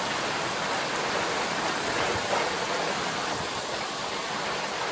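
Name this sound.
rain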